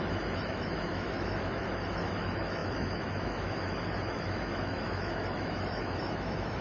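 Steady low machinery hum under a constant wash of wind and sea noise, as heard offshore during a personnel basket transfer.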